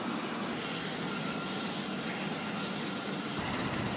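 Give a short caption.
MV-22 Osprey tiltrotor's turbine engines and proprotors running: a steady rush with faint whining tones. The sound changes abruptly several times, as from spliced shots.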